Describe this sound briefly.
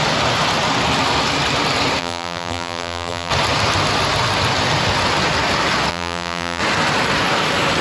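00 gauge model trains running on the layout: a steady whirr of small motors and the rattle of wheels on the track.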